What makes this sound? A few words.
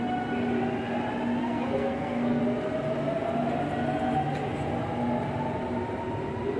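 electric train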